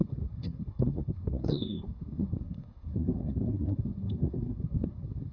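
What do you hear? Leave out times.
Wind buffeting the microphone in uneven gusts.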